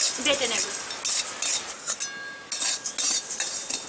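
Metal spatula scraping and stirring whole spices around a metal kadai in quick repeated strokes, with a short break a little past halfway.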